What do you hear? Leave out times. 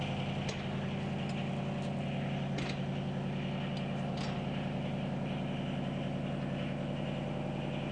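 John Deere XUV865R Gator's diesel engine idling steadily, with scattered metal clanks and knocks as the plow mount is handled.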